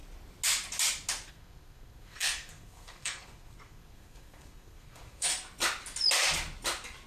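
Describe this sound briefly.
Multi-pump pneumatic air rifle being fired and handled.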